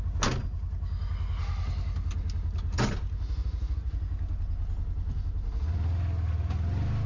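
Polaris Ranger 1000 side-by-side's twin-cylinder engine running under load, heard from inside the cab as the machine drives itself out of a mud hole. Two sharp knocks come at under half a second in and at about two and a half seconds in, and the revs rise and hold higher about five and a half seconds in.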